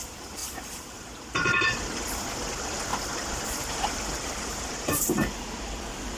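Wooden spatula knocked against an aluminium cooking pot with a short ringing clatter, then a glass lid set down on the pot with another clatter about four and a half seconds in. Under both, the chana masala gravy simmers with a faint steady sizzle.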